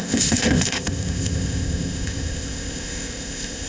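A quick cluster of clicks and knocks in the first second as a power steering hose and hose clamp are handled and fitted, over a steady low rumble.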